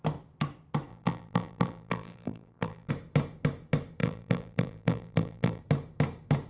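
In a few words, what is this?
hammer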